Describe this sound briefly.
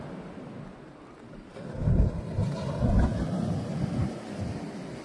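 Sea surf washing onto a beach.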